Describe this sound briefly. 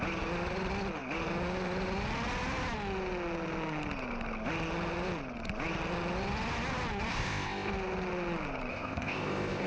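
Small two-stroke gas engine of a fifth-scale RC car, heard from on board, revving up and falling back again and again as it is driven on and off the throttle, over a steady rattle of drivetrain and grass.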